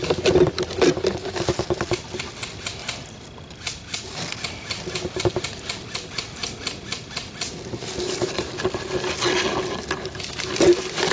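Airsoft guns firing in rapid bursts, a rattling stream of clicks, thickest in the first couple of seconds and again near the end, sparser in between.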